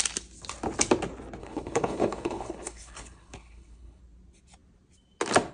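Cardboard and plastic packaging of a trading-card box being handled as the booster packs are pulled out: irregular rustling, scraping and tearing that dies away about three seconds in, then starts again after a short near-silent pause.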